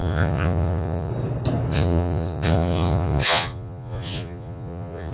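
Small clicks of plastic and brass fittings being worked, then a loud, short hiss of CO2 gas about three seconds in and a second, shorter hiss under a second later, as CO2 lines are pushed onto Flojet pump fittings. A steady low hum runs underneath.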